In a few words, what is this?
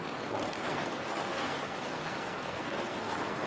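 packaging machine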